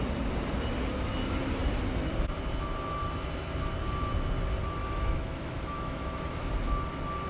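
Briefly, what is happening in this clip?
Twin jet engines of a UPS Airbus A300 freighter at takeoff power on its takeoff roll: a steady, continuous jet rush.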